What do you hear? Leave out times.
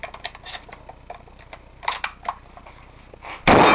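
Shotgun being loaded shell by shell with small clicks and clacks.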